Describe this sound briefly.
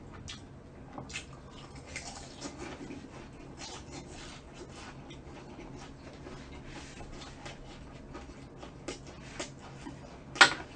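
Chopsticks clicking against a metal tray pan while picking up food, with quiet chewing between.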